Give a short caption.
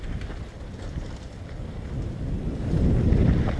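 Wind buffeting the microphone of a helmet-mounted action camera as a mountain bike rolls fast down a dirt and gravel trail.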